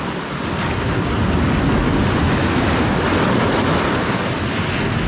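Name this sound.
wind and waves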